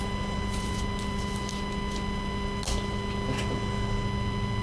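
Steady electrical hum with a faint whine, with a few soft ticks and one sharp click nearly three seconds in.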